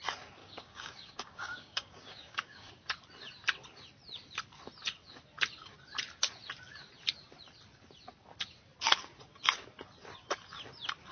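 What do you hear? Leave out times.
Close-up chewing of raw banana-stem core: irregular sharp crunches and crackles throughout, a few much louder than the rest.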